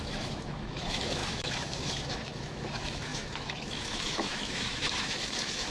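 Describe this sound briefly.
Mountain bike rolling along a wet, muddy dirt track: a steady rush of tyres through mud and puddles with wind noise on the camera microphone and a few faint rattles from the bike.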